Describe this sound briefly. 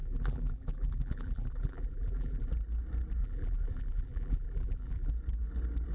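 Mountain bike riding over a dirt singletrack trail, heard through a camera mounted on the bike: a steady low rumble of wind and vibration on the microphone, with many small irregular knocks and rattles from bumps in the trail.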